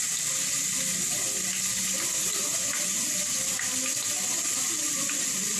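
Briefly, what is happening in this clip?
Sliced onions and whole spices (bay leaves, peppercorns, cardamom) frying in hot oil in a metal pot: a steady sizzle with fine crackling.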